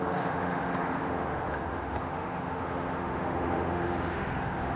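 A vehicle engine running steadily with an even hum, with a few faint clicks of footsteps over it.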